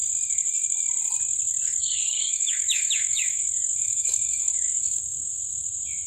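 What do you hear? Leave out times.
Steady high-pitched drone of insects.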